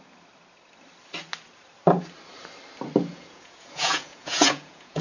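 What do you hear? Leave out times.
Stones and a neodymium bar magnet knocking and scraping on a wooden tabletop.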